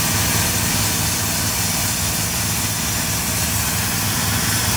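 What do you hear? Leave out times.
High-pressure steam lance jetting onto a sandstone wall to strip algae: a steady hiss of the steam jet over the constant low hum of the steam cleaner's engine-driven pump.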